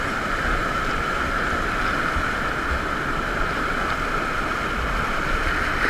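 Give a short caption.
Steady rushing of whitewater rapids churning close around a kayak.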